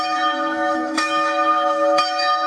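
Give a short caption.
The church bells of a three-bell swinging concerto, bronze bells cast in 1850 by Pietro and Teodoro Sini, ringing in the tower.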